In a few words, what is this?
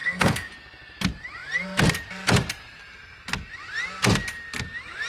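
nail gun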